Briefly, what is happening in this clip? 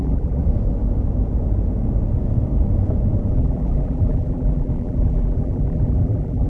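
Hyundai Kona Hybrid on the move: a steady low rumble of road and tyre noise.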